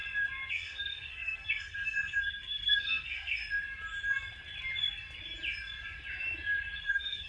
Kennedys Bush, Christchurch, New Zealand - Dawn chorus at Sign of the Bellbird
MKH 34/40 m-s